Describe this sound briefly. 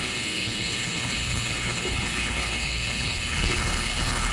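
AC TIG welding arc on aluminum sheet.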